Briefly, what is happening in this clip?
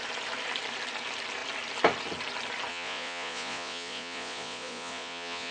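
Eggplant slices frying in sauce in a nonstick pan: a steady sizzle, with a slotted spatula scraping and tapping against the pan as they are stirred.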